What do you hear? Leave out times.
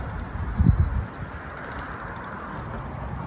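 Outdoor city street ambience: a steady hum of distant traffic.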